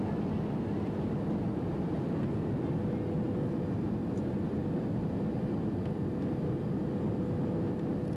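Airliner cabin noise heard from a window seat: a loud, steady rush of engines and airflow during the approach to land. A thin steady hum joins about three seconds in.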